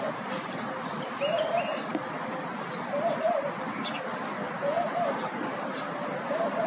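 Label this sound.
dove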